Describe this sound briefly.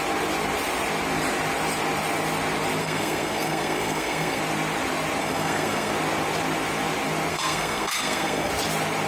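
A steady background hum, with flour being emptied from a ceramic bowl into a steel sieve.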